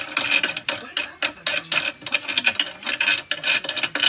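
Rapid, irregular clatter of clicks and knocks from a hand tapping and handling the plastic cover of a Mono X resin 3D printer, several hits a second.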